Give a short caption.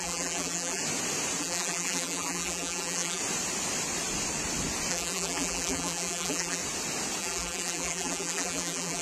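Tall waterfall pouring down a rock face: a steady, even rush of falling water.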